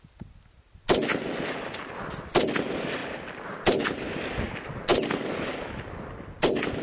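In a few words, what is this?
rifle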